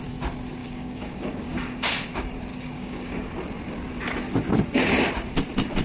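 Hand tools knocking and clinking on a truck alternator's metal housing as it is taken apart, with a noisy scrape about two seconds in and a quick run of sharp metal knocks in the last two seconds as a hammer is used.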